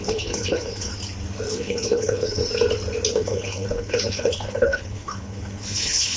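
Kitchen sink tap running while hands are washed under the stream: irregular splashing and dripping, with a brief louder hiss of water about five and a half seconds in.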